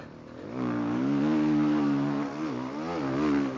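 Motocross bike engine, heard from on board, opening up hard about half a second in and pulling under heavy load through deep mud ruts on a climb, the revs rising and falling unevenly.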